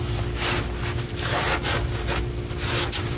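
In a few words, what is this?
rag wiping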